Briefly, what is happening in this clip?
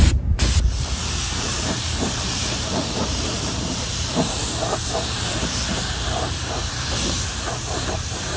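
Gravity-feed paint spray gun hissing as it sprays green paint onto a pedal tractor's body in long trigger pulls.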